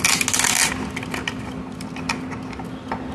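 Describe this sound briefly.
A small capsule's printed wrapper being peeled off by hand, crinkling.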